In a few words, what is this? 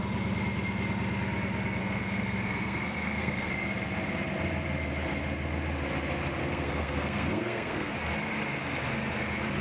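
car engine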